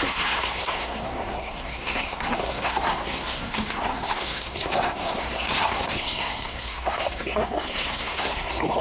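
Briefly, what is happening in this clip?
Shallow water trickling and sloshing with many small irregular splashes as hands grope through floating water hyacinth.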